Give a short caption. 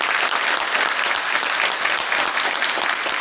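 An audience clapping hands in dense, steady applause.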